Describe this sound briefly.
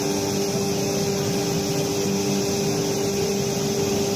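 CNC router spindle running with a steady high whine as the bit cuts through a sheet.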